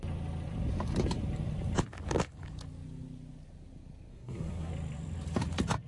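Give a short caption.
A slowly rolling car tyre crushes plastic candy containers and an aluminium drink can on asphalt. Repeated sharp cracks, crunches and pops sound over the low, steady hum of the car's engine.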